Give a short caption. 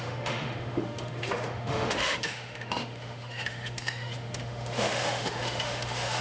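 Cutlery clinking and tapping against plates and bowls during a meal, many short irregular clinks over a steady low hum, with brief voices in the background.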